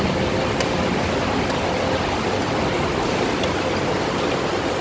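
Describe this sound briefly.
Steady background noise of a large factory warehouse: an even machinery and air-handling hum with a faint constant tone.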